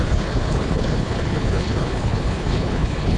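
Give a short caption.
Steady traffic and road noise heard from a moving vehicle.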